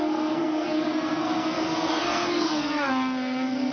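Motorcycle engines running steadily, then falling in pitch about three-quarters of the way through as the bikes come off the throttle or pass by.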